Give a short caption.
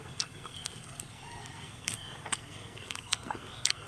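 Chickens clucking.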